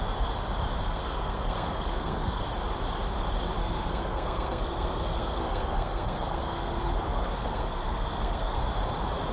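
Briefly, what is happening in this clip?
Insects chirping.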